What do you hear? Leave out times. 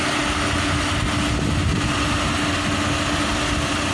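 Steady hum of an idling vehicle engine, with a constant low tone under a low rumble.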